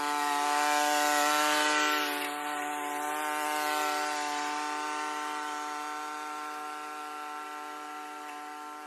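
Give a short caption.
Honda self-propelled walk-behind lawn mower running steadily while cutting grass.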